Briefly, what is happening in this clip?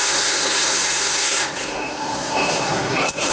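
Automatic spring end grinder with auto feeder running.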